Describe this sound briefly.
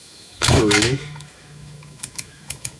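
Manual key punch cutting machine punching cuts into a key blank.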